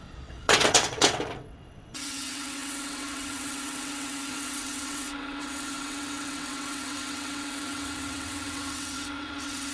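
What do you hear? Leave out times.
Sandblast cabinet in use: the blast gun hisses steadily for most of the time over a steady low hum, breaking off briefly a few times, as rust is blasted off steel brackets.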